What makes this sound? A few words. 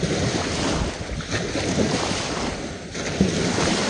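water splashing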